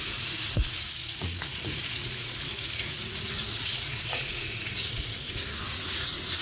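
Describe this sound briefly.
Marinated chicken pieces sizzling in hot oil in a non-stick kadai as they are tipped in and stirred with a silicone spatula.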